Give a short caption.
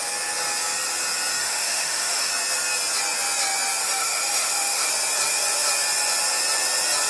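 Model steam turbine locomotive running along its track: the 60 mm single-wheel steam turbine whines at high speed over a steady hiss of escaping steam.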